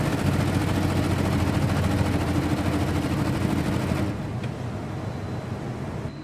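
Industrial embroidery machine stitching quilted leather: a loud, fast, even needle clatter that drops away about four and a half seconds in, leaving a quieter steady factory background.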